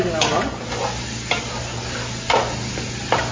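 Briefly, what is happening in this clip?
Wooden spatula stirring sweet potato leaves (matembele) frying in palm oil in a pot. The leaves sizzle, and the spatula scrapes and knocks against the pot at irregular intervals.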